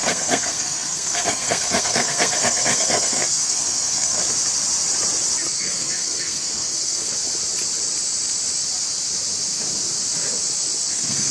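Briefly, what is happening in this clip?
A ripe tomato rubbed back and forth on a handheld metal grater over a stainless steel bowl.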